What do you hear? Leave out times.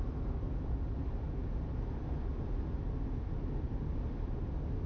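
Steady driving noise inside the cab of a Ford E-Series van on the move: engine and road noise making an even, low rumble.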